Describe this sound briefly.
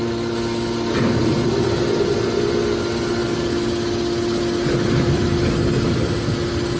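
Metal baler's hydraulic power unit running: the electric motor and hydraulic pump give a steady hum made of several fixed tones.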